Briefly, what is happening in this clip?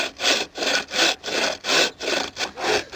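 Homemade wooden buck saw with a steel bow-saw blade cutting through a log.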